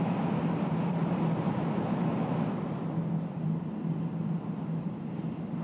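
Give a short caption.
Running noise of an N700A Shinkansen heard inside a passenger car: a steady rumble with a low hum.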